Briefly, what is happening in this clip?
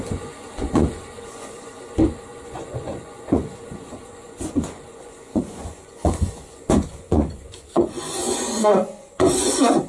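A few scattered light knocks and clicks.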